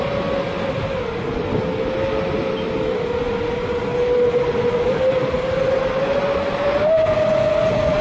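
Steady motor and propeller whine from a 7-inch FPV quadcopter on 2806.5 1300 kV brushless motors, with a rushing noise underneath. The pitch dips a little about a second in and rises again near the end as the throttle changes.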